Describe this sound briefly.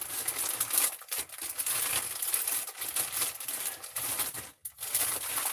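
Loose parts of a desk-mount monitor arm being handled on a table: scattered sharp clicks and knocks of metal pieces, with short rustles in between.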